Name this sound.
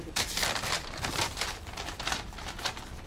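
paper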